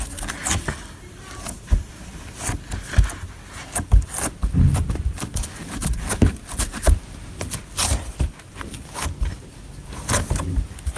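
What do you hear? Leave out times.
Green glitter slime being squeezed and kneaded by hand in a plastic bowl: an irregular run of wet clicks, pops and crackles as air pockets in the slime burst, with a few brief pauses.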